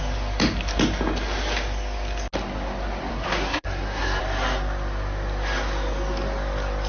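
Steady low mechanical hum, with a few clicks and rustles as plastic tail-light parts and wires are handled. The sound breaks off for an instant twice.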